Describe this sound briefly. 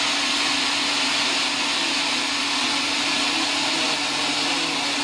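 Nobles commercial wet vacuum running steadily, picking up water from a wet concrete floor through a squeegee floor tool: a steady hum under an even rushing noise.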